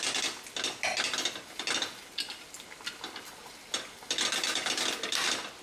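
Metal wire whisk beating quickly against a ceramic bowl, whisking olive oil into an egg and lemon dressing base. The rattling strokes ease off in the middle and come back loudest near the end.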